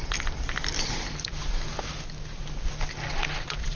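A steady low rumble with scattered light clicks and taps.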